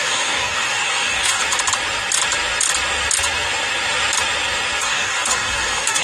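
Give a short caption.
Irregular clicks of an Opel Navi 600/900 head unit's controls being worked to scroll through its menu.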